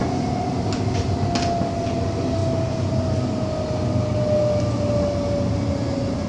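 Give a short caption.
MTR Tung Chung Line A-Train running, heard from inside the car: steady wheel-on-rail rumble with the electric traction whine gliding down in pitch.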